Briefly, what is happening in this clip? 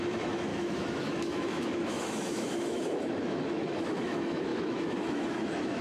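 Freight cars of a mixed manifest train rolling past at close range. Steel wheels run on the rail with a steady loud rumble and a rhythmic clickety-clack over the rail joints.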